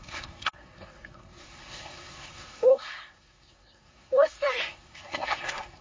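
Shallow stream water splashing and sloshing as someone wades and reaches into it by hand, in several short bursts. Short, sharp vocal exclamations break in around the middle and again just after, and are the loudest sounds.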